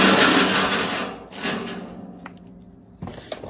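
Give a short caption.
Cordless drill driving a screw into the metal BBQ pit frame.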